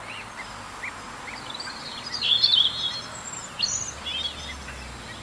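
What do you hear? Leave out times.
Small birds chirping and singing: many short, high notes, some in quick runs.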